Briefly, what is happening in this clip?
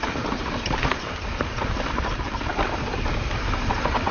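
Mountain bike rattling over a rough, rocky trail at speed: tyre noise and clatter from the bike, with wind buffeting the microphone.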